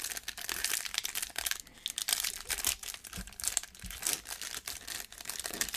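Foil wrapper of a Topps baseball card pack crinkling and tearing as it is ripped open and handled by hand, an irregular run of crackles.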